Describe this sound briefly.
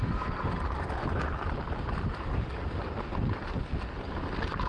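Wind buffeting the microphone of a mountain bike's camera while riding a dirt singletrack, with the tyres running over the trail and irregular knocks and rattles from the bike over bumps.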